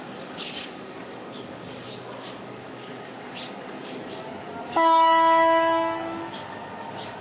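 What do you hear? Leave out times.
GT22 diesel-electric locomotive moving slowly over yard switches with a steady low running noise.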